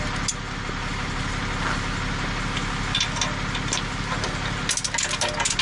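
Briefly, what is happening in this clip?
A tow truck's engine idling steadily close by.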